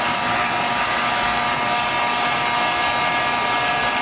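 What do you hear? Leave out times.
Total 2000-watt heat gun running steadily: the whine of its fan motor over a rush of blown air.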